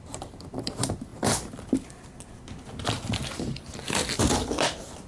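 Packing straps on a cardboard box being cut with snips and pulled away: a sharp snap about a second in, a smaller click just after, then rustling and scraping of strap against cardboard.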